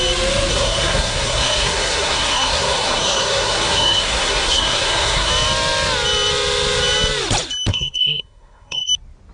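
Racing quadcopter's brushless motors and props whining steadily, the pitch drifting a little with throttle, with short high beeps repeating a bit faster than once a second. About seven and a half seconds in, the motors wind down and stop as the quad comes to rest on the ground, and a few more beeps follow.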